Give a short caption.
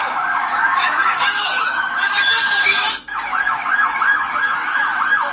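Emergency vehicle siren sounding loudly, a fast warble mixed with slower rising and falling sweeps.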